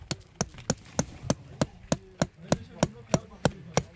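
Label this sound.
knocking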